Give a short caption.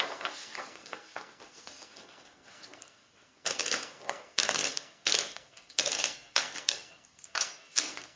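Olivetti Studio 44 manual portable typewriter.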